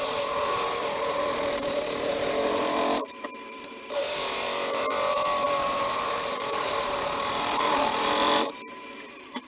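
Gouge cutting the outside of a spinning yew bowl blank on a wood lathe, in two cuts of about four seconds each with a short break between them. Near the end the cutting stops and the lathe runs down to a stop.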